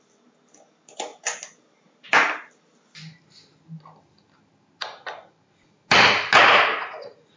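Small steel parts of an impact driver's planetary gear carrier clicking and tapping against tools and a wooden workbench as the carrier is taken off the motor and handled, with two louder knocks in quick succession about two-thirds of the way through.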